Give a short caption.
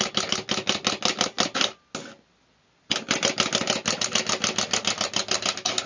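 Plastic wind-up hopping toy running on a hard surface: its clockwork spring motor and hopping feet give a rapid ticking clatter.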